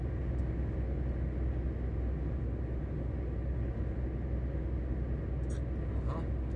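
Steady low drone of engine and tyre noise inside a vehicle's cab cruising at motorway speed on smooth new asphalt, with a few faint ticks near the end.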